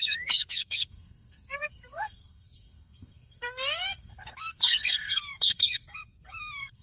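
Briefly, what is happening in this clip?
Indian ringneck parakeet calling: quick runs of sharp, high repeated notes in several bursts.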